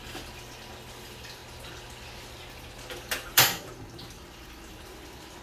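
Portable gas stove being lit: two sharp clicks about three and a half seconds in, the second louder, as the knob-turn igniter sparks and the burner catches.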